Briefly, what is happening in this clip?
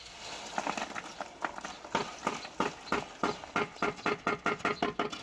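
Wet concrete being tipped from a steel pan into a steel column formwork.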